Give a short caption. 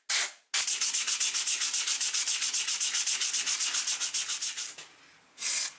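Sandpaper rubbed by hand against a part in repeated back-and-forth strokes.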